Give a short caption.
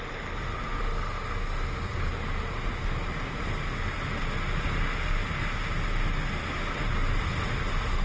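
Wind rushing over the microphone and urethane longboard wheels rolling on asphalt at downhill speed.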